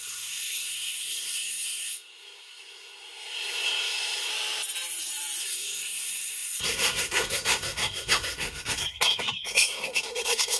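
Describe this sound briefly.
Corded angle grinder with a cut-off wheel cutting an aluminium bar held in a vise.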